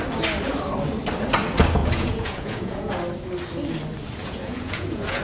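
Indistinct chatter of several people in a classroom, with papers rustling as they are passed forward, and a single sharp knock about one and a half seconds in.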